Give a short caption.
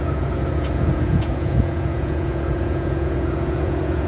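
Diesel locomotives of a stopped Amtrak passenger train idling: a steady low rumble with a steady hum.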